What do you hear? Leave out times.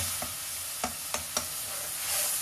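Onion-tomato masala sizzling and simmering in a metal karahi with a little water just added, while a perforated metal spoon stirs it, scraping and clicking against the pan.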